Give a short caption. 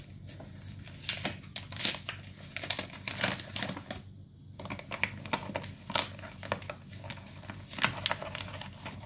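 Paper bag of all-purpose flour crinkling and crackling as it is handled and tipped to pour the flour out, in irregular bursts of rustle.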